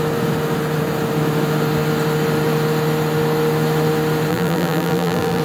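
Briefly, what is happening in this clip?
Yamaha XJ6's inline-four engine humming at a steady pitch while cruising, over a steady hiss.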